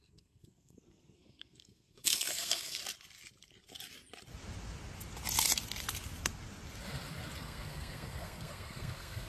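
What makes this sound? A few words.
food crunch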